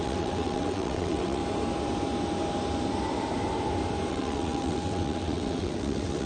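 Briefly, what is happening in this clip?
Jet aircraft turbine running steadily: a constant rumble with a thin, steady whine above it.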